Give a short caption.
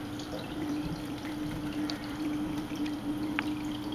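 Water dripping and trickling from a drip-line tube down the wet background of a vivarium, as many small irregular drips.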